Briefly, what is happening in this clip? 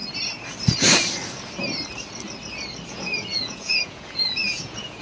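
Many quail chicks peeping, with short high chirps overlapping continuously.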